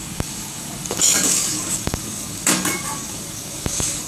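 Metal kitchen utensils clinking and scraping against a steel frying pan as fried chakli are lifted out: a few sharp clicks and several short scrapes over a faint steady sizzle of hot oil.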